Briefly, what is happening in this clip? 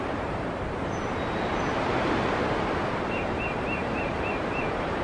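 Outdoor nature ambience: a steady rushing wash of noise with a small bird calling, two quick runs of about six repeated notes and a few higher thin whistles.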